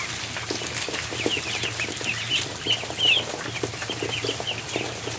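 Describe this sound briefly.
A brood of ducklings peeping constantly, many short high chirps overlapping, with scattered light taps and scuffling from the birds on the floor around their feed.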